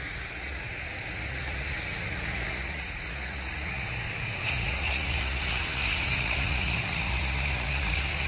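Open-air ambience: a steady low rumble of wind on the microphone, with a high, steady insect drone that grows louder about halfway through.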